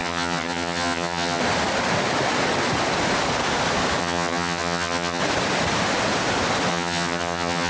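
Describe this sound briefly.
Steady rush of flowing river water, an even unbroken hiss.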